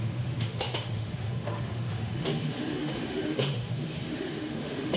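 Steady low roar of a commercial gas wok range and its extraction hood, with sharp metal clanks of utensils against pans every second or so.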